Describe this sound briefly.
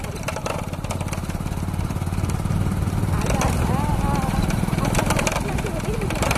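A vehicle engine running steadily while on the move, with a continuous low hum.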